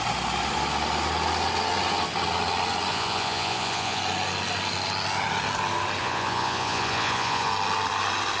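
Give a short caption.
Tractor diesel engines running hard and revving, their pitch rising and falling several times as the hitched tractors pull against each other in a tug-of-war.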